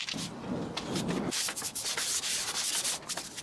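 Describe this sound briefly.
MDF slats being slid and pressed down by hand onto the carpet-taped aluminum T-slot bed of a CNC router, making a scraping rub.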